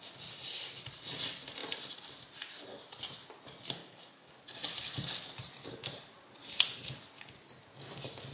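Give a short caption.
Green origami paper being folded and creased by hand: irregular soft rustles and short crackles as the folds are pressed down.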